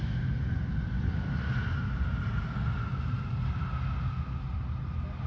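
Large jet airliner's engines running on the runway: a deep rumble under a whine that slowly falls in pitch.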